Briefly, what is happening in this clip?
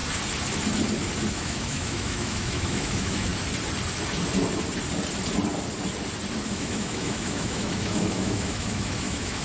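Thunderstorm: steady rain falling, with low rumbles of thunder that swell and fade several times.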